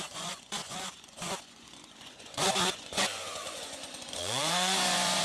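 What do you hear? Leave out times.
Stihl two-stroke chainsaw bucking logs, with sawdust flying.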